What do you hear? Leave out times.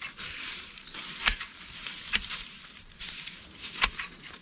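Dry leaves and brush burning, with irregular sharp crackles and snaps over a steady hiss.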